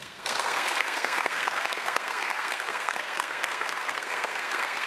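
School assembly audience applauding, with many hands clapping together; the clapping starts suddenly about half a second in and keeps up steadily.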